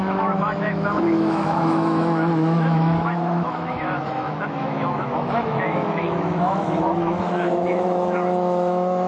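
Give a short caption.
Rallycross cars' engines revving hard and changing gear as they race around the circuit. Several engines run at once, their pitches rising and falling, with some tyre squeal.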